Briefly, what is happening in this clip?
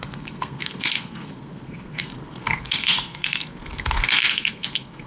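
Dry, brittle soap being picked and scraped apart with a small knife blade, crackling and crunching in irregular clusters of crisp clicks.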